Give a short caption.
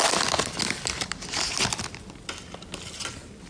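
Crinkly wrapper of a Topps Chrome trading-card pack torn open and crumpled by gloved hands.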